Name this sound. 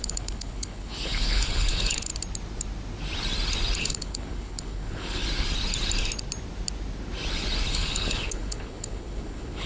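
fishing reel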